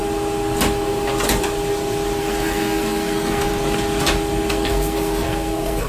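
Printer running as it prints a page: a faint steady whine with a few soft clicks, which winds down and stops about five and a half seconds in as the page finishes.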